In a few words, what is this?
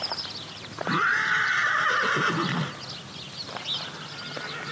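horse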